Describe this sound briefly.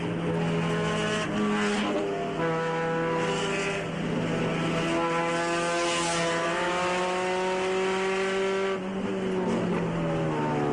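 A Honda race car's four-cylinder engine heard from inside the cabin, running hard at high revs.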